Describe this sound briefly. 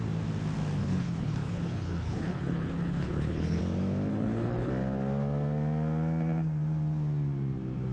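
Small motorcycle engine ridden hard around a track, revving up along the straights and falling off into the corners. Its pitch climbs and falls in long sweeps.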